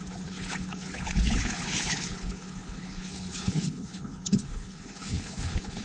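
Hooked pike thrashing at the water surface beside a boat: irregular splashes and knocks, the loudest about one and a half seconds in, over a steady low hum.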